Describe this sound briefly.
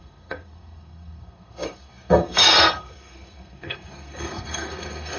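Hand brace and bit boring through a block of beech: a rasping cut in the wood, broken by several sharp knocks as the block is handled on the bench.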